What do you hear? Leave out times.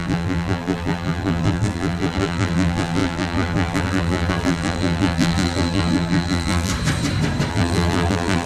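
Queensland Rail C17 class steam locomotive 974 working along the line, its exhaust chuffing in a steady, even rhythm of beats.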